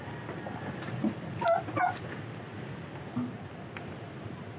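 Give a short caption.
A metal fork clicking against a plate as it stirs chicken sisig.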